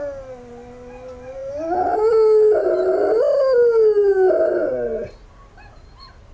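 Rottweiler howling: one long howl that starts softly with a slowly falling pitch, swells louder about one and a half seconds in, wavers up and down, then slides down in pitch and stops about two thirds of the way through.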